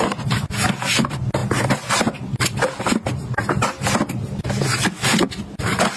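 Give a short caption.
Metal cat-food tins being set down on shelves and slid into rows against one another: many quick clinks and knocks with scraping between them, over a steady low hum.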